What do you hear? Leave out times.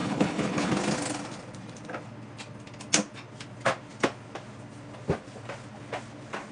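Plastic flat spin mop and bucket being worked.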